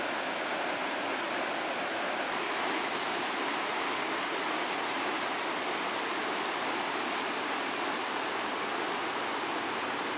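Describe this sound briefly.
A faint steady rush.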